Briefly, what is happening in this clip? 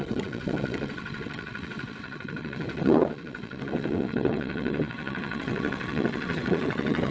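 Kubota RT140 two-wheel walking tractor's single-cylinder diesel engine running steadily under load as it hauls a laden straw trailer, with gusty wind noise on the microphone.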